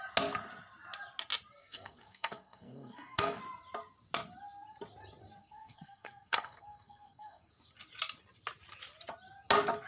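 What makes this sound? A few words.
wood chopping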